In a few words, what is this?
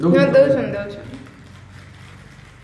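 child voice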